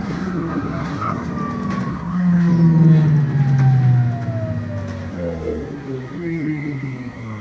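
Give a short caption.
Electric drive whine of a MAN Lion's City Hybrid bus, heard from inside the cabin, falling steadily in pitch from high to low as the bus slows for a stop.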